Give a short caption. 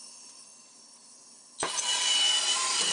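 Gas brazing torch heating a copper line joint for silver soldering. Gas hisses softly.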